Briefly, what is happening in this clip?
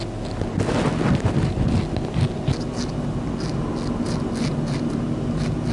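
Straight razor scraping through shaving foam and stubble on the neck and chin in many short, crisp strokes.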